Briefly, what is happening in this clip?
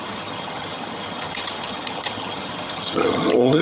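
Scattered small, sharp metallic clicks from a small metal-cased radio component, its wire leads and tools being handled.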